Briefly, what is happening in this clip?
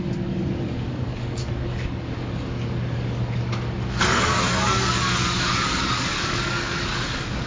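Putzmeister TK70 concrete pump's engine running steadily.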